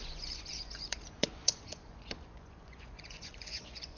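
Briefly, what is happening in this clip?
Hands rolling a meat-wrapped egg in breadcrumbs in a glass bowl: soft gritty rustling and scraping with scattered light clicks and taps against the glass.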